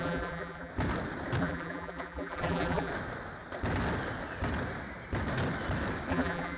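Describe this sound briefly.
Mascletà firecrackers (masclets) going off in a dense, continuous barrage of very loud bangs.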